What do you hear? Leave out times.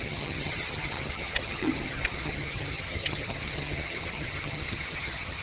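A few faint, sharp clicks as a small DC motor and its plastic gearbox housing are handled and pushed together, over a quiet steady outdoor background hiss.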